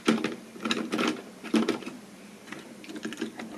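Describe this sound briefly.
Irregular clicks and clatter of model railway wagons being handled by hand on the track.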